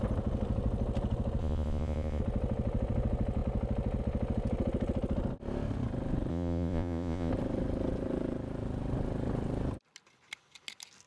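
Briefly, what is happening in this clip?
KTM 690 single-cylinder dual-sport motorcycle riding on a dirt track, engine running with shifting pitch under heavy wind noise from the helmet camera, with brief cuts between clips.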